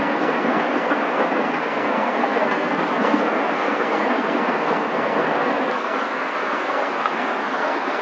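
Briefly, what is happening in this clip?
Steady rushing outdoor ambience with no distinct events.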